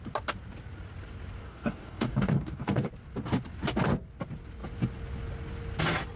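Irregular clanks and knocks from the steel frame and wooden deck parts of an old utility trailer being handled and shifted during teardown, with a louder, longer clatter about six seconds in.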